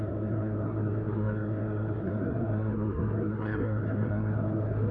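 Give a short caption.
Cabin noise inside a Bombardier CRJ700 in flight: the steady drone of its rear-mounted General Electric CF34 turbofan engines and rushing airflow, with a strong low hum throughout.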